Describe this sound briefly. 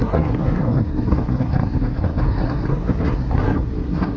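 Yamaha Ténéré 700's parallel-twin engine running steadily under way, with wind buffeting the microphone.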